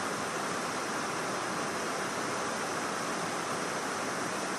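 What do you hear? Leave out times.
Water rushing over a river dam: a steady, even rushing noise that does not change.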